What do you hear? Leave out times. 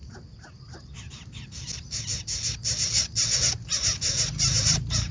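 Dry palm fronds and nest grass rustling and crackling in two loud spells as an adult coucal moves about its nest feeding the chicks, with a few faint chirps in the quieter stretch between.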